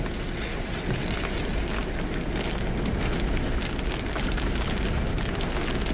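Strong storm wind rushing and buffeting the microphone, with a heavy low rumble and many scattered sharp crackles.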